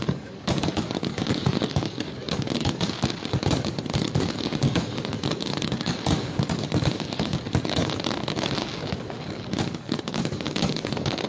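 Fireworks display: a dense, continuous run of bangs and crackles from many aerial shells exploding in quick succession, with a brief lull about half a second in.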